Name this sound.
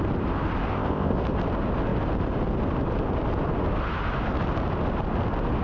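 wind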